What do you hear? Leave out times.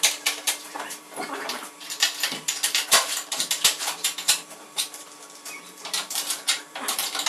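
A quick, irregular run of sharp metallic clicks and taps over a faint steady hum.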